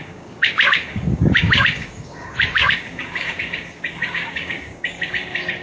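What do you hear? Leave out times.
Common quail calling.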